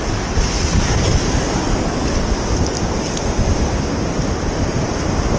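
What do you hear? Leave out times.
Wind buffeting the microphone in irregular gusts over the wash of shallow surf.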